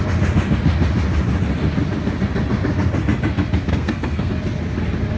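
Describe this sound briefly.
Loaded coal hopper cars of a freight train rolling past, steel wheels clicking over the rail joints over a steady rumble.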